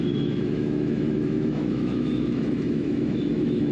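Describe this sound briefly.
Motorcycles riding together in a slow group: a steady mix of engines running.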